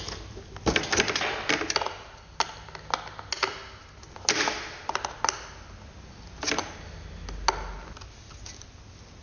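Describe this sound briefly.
An 11 mm wrench clicking and scraping on the positive terminal bolt of a riding mower's lead-acid battery as the nut is worked loose, in irregular clicks and knocks.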